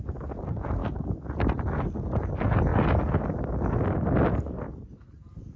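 Footsteps on stone paving, with a loud rushing noise that swells from about half a second in and dies away near the end.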